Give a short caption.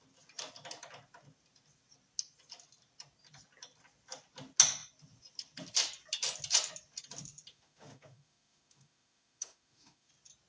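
Small metal parts and tools being handled during electrical work: irregular clicks, taps and light rattles.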